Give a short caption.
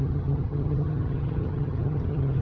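Steady road and tyre noise with a low rumble, heard inside the cabin of a Tesla Model S electric car cruising on a highway.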